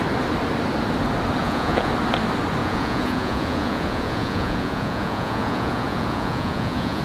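Steady road traffic noise, an even rumble and hiss of passing vehicles with no single event standing out.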